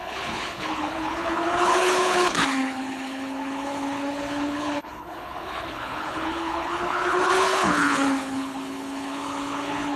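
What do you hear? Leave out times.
High-performance supercar engines accelerating hard on a hill climb course. The engines rev up in rising pitch and drop sharply at each upshift.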